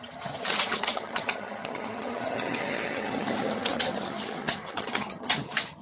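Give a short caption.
Scissors snipping through a plastic fruit-snack bag.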